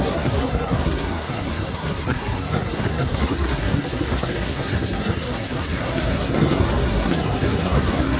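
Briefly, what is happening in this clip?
Steady rushing wind buffeting the microphone of a camera in the open door of a hovering MH-60S Knighthawk helicopter.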